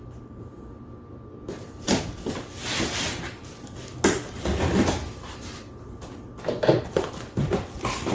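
Cardboard boxes scraping and rustling as a plastic-wrapped inner box is worked out of a shipping carton by hand, with a few knocks of cardboard against cardboard. It starts about one and a half seconds in and goes on in irregular bursts.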